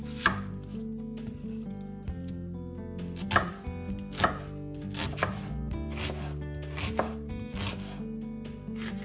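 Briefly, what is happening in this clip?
Kitchen knife chopping peeled onions on a wooden cutting board.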